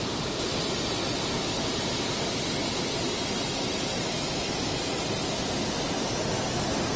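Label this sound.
balloon burner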